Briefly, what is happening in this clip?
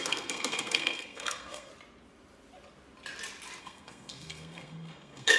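Ice cubes clattering into a drinking glass, with a few separate clinks of glassware set down before and after.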